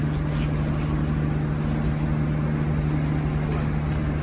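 An engine running steadily with a constant low hum at one unchanging pitch, over a wash of outdoor noise.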